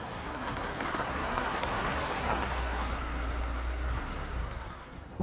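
A car driving up and slowing to a stop, its tyres hissing on the pavement under a low engine rumble. The sound swells and then fades, and a couple of sharp knocks come near the end.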